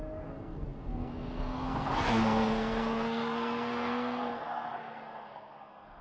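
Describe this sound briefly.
Porsche 718 Cayman GTS 4.0's naturally aspirated 4.0-litre flat-six pulling.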